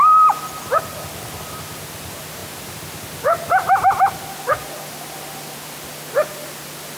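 Short, high-pitched animal calls: a cluster of rising calls near the start, a quick run of about five notes about three and a half seconds in, and single calls in between.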